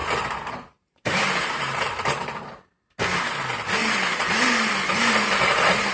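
Countertop blender with a glass jug crushing frozen juice ice cubes: a loud, harsh grinding rattle in three runs, cut off sharply twice. In the last run the motor's pitch rises and falls over and over as it labours on the ice.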